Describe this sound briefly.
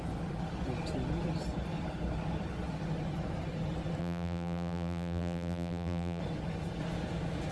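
Wright-bodied Volvo bus running, heard from inside the saloon: a steady engine drone with a few sharp knocks and rattles, spread through the run, from fittings that the uploader reports as faulty, with loose seats and a floor that moves.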